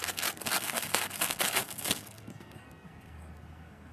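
Thin clear plastic bag crinkling as a squishy toy is worked out of it, a dense run of crackles that stops about two seconds in.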